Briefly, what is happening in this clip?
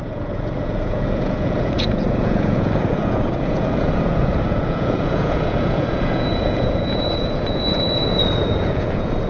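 Motorcycle riding in slow traffic over a brick-paved road, heard from the rider's camera.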